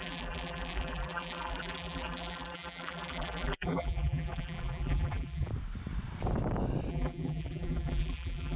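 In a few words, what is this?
wind noise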